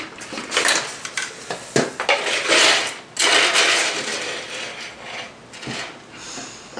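Dishes and cutlery clattering as they are handled: a string of sharp clicks and knocks, mixed with some scraping or rustling.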